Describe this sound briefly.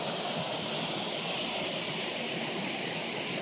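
Nugget Falls, a large waterfall, pouring down a rock wall: a steady, even rush of falling water.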